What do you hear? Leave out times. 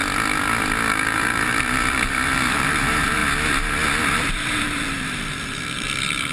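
Motocross bike engine heard from a camera mounted on the bike, revving hard and falling back again and again as the rider accelerates and eases off through the turns.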